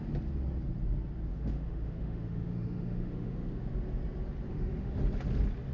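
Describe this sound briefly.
Car driving on a city road, heard from inside the cabin.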